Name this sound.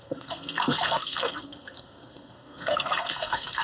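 water splashing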